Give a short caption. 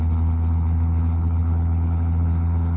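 Motorcycle engine holding a constant cruising speed, a steady low drone with no change in pitch.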